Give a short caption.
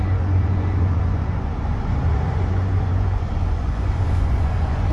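Steady low hum.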